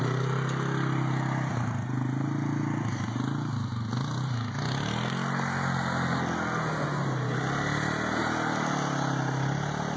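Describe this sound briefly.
Can-Am ATV engine running close by, revving up and down again and again as the quad is driven around in snow.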